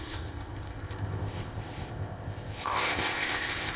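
Egg in a slice of bread frying in butter in a frying pan, a low sizzle at first; about three seconds in the sizzle jumps suddenly louder as the slice is turned over in the pan.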